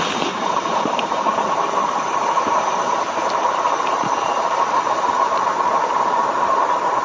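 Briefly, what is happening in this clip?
Siemens NF8 Combino low-floor tram running on its rails: steady rolling noise with a constant high-pitched tone and a few faint clicks.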